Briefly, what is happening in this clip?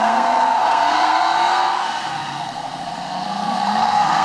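Sports car engines, among them an Aston Martin Vantage, a Honda Civic Type R and a first-generation Honda NSX, accelerating hard away one after another. Revs climb and fall back at each gear change, over and over.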